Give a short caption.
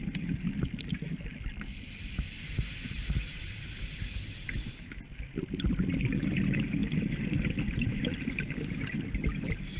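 Scuba regulator breathing heard underwater: a hissing inhale through the demand valve.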